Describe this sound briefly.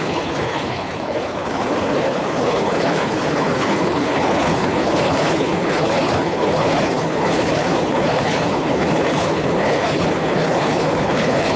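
Long container freight train running past at speed: a steady loud rumble with the rhythmic clickety-clack of wagon wheels crossing rail joints.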